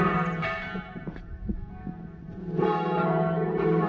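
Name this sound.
church bell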